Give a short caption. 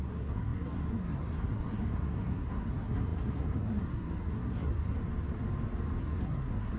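Class 331 electric multiple unit running along the line, heard from the cab: a steady rumble of wheels on track with a faint steady whine above it and the odd light click.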